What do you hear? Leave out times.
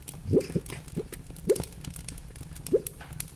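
Wood fire crackling in a fireplace: scattered sharp snaps.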